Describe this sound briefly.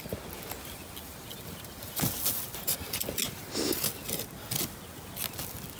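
A small hand-held digging blade chopping and scraping into earth and roots: irregular short knocks and scrapes.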